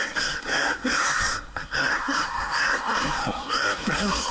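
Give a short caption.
A man laughing hard and breathlessly, in a rapid string of short gasping bursts.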